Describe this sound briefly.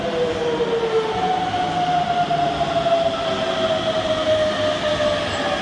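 Hokuso Railway 7300-series electric train braking into a station: the motors' whine falls steadily in pitch as it slows.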